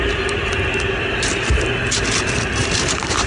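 Paper fast-food wrapper crinkling, with a series of short crackles in the second half, after a soft thump about one and a half seconds in.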